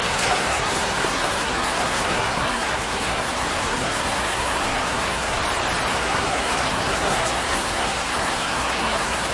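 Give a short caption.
Steady rain falling.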